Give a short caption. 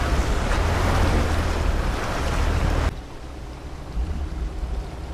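4x4 off-road vehicle on a river trail.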